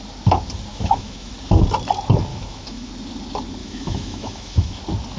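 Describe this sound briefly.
Irregular knocks and clunks on a fishing boat as an angler fights a fish on a bent rod.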